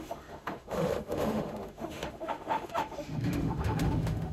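Chickens clucking, with a few sharp knocks and clatter mixed in.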